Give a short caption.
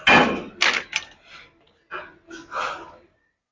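Reps on a gym weight machine.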